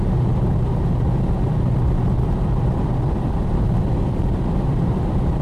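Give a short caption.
Inside the cabin of a Mercedes CLA 220 CDI at over 200 km/h: a steady loud roar of wind and road noise over the drone of its 2.1-litre four-cylinder turbodiesel.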